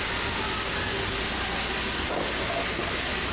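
Chopped onions and garlic sizzling steadily in melted butter in a pan on high heat.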